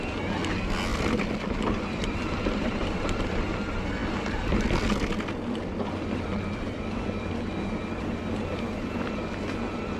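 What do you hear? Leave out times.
Bosch Performance Line CX mid-drive motor of a Cannondale Moterra Neo e-mountain bike whining steadily as it assists a climb, with occasional knocks from the bike over the trail.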